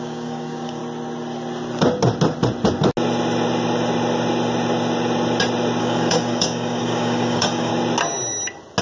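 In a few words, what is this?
microwave oven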